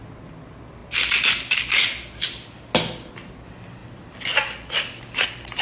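Wooden pepper mill being twisted by hand, grinding pepper in a run of short rasping strokes, about two or three a second, over the last part. Before that, about a second in, comes a burst of clattering and rasping, and a single click follows.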